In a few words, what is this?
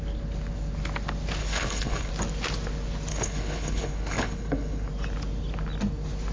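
room tone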